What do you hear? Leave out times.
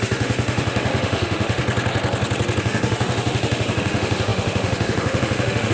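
Petrol engine of a 1930s Dennis Z-type cylinder lawn mower running steadily, its exhaust beating in a fast, even pulse as the mower cuts across the lawn.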